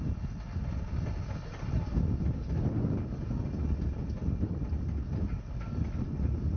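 Wind buffeting the microphone: a loud, uneven low rumble without any clear tone.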